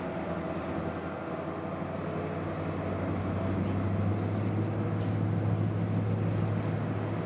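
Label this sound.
train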